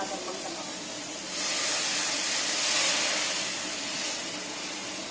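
Water poured from a stainless steel pot into a hot wok of frying fish, hissing and splashing for about two and a half seconds from roughly one and a half seconds in.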